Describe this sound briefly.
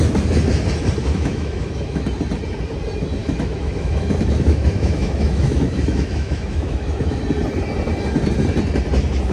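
A long freight train's cars rolling past at track side, with steel wheels clattering over the rail joints and a steady heavy rumble.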